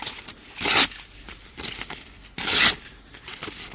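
Laguiole knife blade slicing through a sheet of paper: two sharp swishing strokes about two seconds apart, with softer paper rustling between them, as a test of how sharp the blade is.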